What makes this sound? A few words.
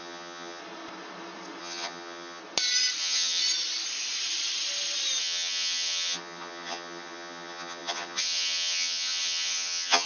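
power tool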